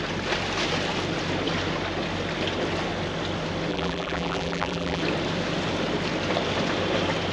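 Steady wind noise and water washing against the jetty rocks, under the low steady drone of a boat engine out in the pass.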